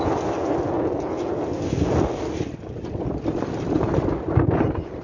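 Strong dust-storm wind blowing across the microphone in gusts, with a brief lull about two and a half seconds in.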